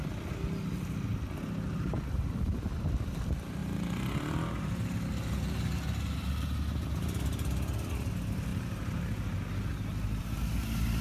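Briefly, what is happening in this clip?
Motorcycle engines running at low speed through tight cone turns, with the throttle opening and closing.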